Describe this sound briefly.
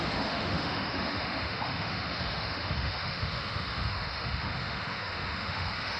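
Ocean surf breaking offshore and washing up a sandy beach: a steady rush of water noise that swells and eases slightly with the waves. Wind rumbles on the microphone underneath.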